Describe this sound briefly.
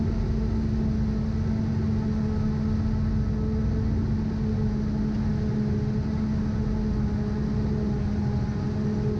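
Self-propelled forage harvester running steadily under load while chopping standing corn for silage, a continuous mechanical drone with a steady low hum.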